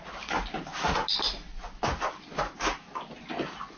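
A dog moving about on a wooden floor and mat, its paws and claws making scattered light clicks and taps. About one and a half seconds in comes a louder, sharp double click.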